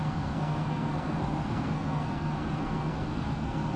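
Mercury OptiMax two-stroke outboard running steadily at speed, a constant low drone over the rush of the hull and wake through the water.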